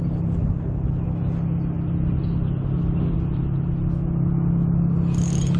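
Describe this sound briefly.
A motor engine running steadily with a low hum.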